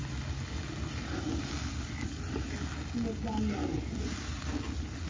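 Catfish curry sizzling and bubbling in a karahi, with a metal spoon stirring through it. Water has just gone in on the fried fish and spices, and the thin gravy is coming up to the boil. A steady hiss.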